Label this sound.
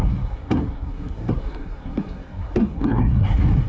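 wind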